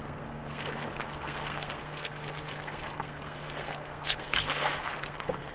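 Kayak paddle strokes in calm water: a soft trickling and splashing as the blades dip and drip. It starts about half a second in, with the loudest splashes about four seconds in.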